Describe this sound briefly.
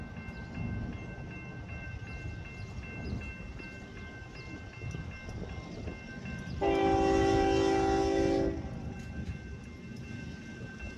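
Union Pacific freight train's diesel locomotive horn sounding the grade-crossing signal: two long blasts, one short and one long, over the steady ringing of the crossing signal bell.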